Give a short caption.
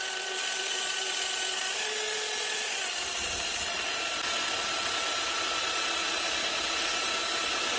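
Parkside PBH 1500 F6 1500 W rotary hammer drilling through a flat steel bar with a 13 mm HSS bit in its keyed chuck adapter.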